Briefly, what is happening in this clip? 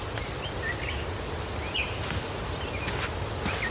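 Outdoor ambience of small birds chirping, short falling chirps scattered throughout, over a low steady rumble.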